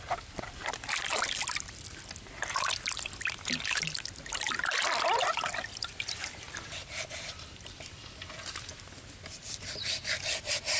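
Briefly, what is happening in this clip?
Water splashing and dribbling as hands wash and turn a boiled pig's head in a plastic basin of water.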